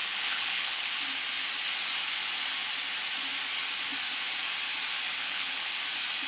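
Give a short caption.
Steady hiss of a suction fluid extractor drawing air and sludge through a thin tube from the power-steering reservoir's strainer, with a thin high whistle over it.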